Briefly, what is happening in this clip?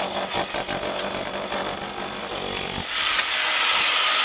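Milwaukee Fuel cordless rotary hammer chiselling render and brick off a porch pillar.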